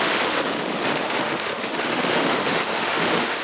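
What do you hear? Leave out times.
Steady rush of wind and road noise in a moving car, with wind buffeting the microphone.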